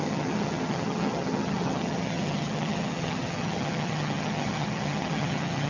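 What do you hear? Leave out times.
Piper light aircraft's piston engine and propeller droning steadily, heard inside the cabin on the approach to land.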